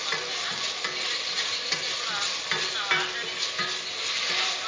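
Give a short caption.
Wooden spatula stirring and scraping in a steel pan of boiled onions and tomatoes, in repeated irregular strokes.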